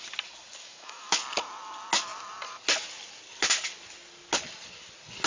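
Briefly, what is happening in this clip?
Machete blade chopping into the fibrous husk of a coconut on the ground.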